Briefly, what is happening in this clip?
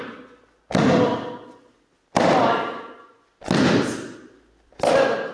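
Martial-arts side breakfalls.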